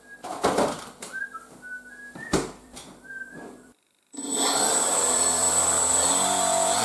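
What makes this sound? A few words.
propeller motor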